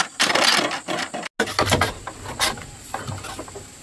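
Sharp knocks and scrapes of bamboo and a metal blade being handled, broken off by a sudden cut about one and a half seconds in, followed by lighter clicks and rubbing of bamboo.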